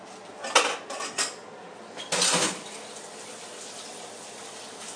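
Metal cookware and utensils being handled on a kitchen stovetop: three sharp clinks about a second in, then a louder, half-second clatter about two and a half seconds in.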